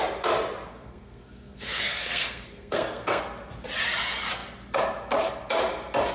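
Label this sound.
drywall knife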